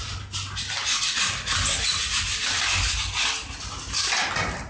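Utility knife, blade extended far out, cutting a wedge out of the Styrofoam of an ICF block: a run of short, irregular cutting strokes through the foam.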